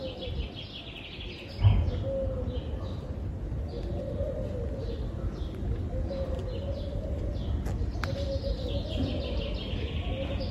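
Small songbirds chirping and trilling over and over, with a steady low background rumble and one brief thump about one and a half seconds in.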